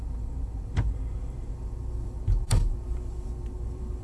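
Two knocks over a steady low hum: a light one about a second in and a louder, sharper one just before three seconds.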